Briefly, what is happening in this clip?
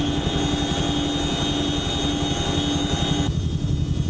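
A Boeing CH-47F Chinook tandem-rotor helicopter in flight, with its twin Lycoming T55 turboshaft engines running: a steady, loud rotor and turbine noise with a pulsing tone through most of it. The character of the sound changes abruptly several times.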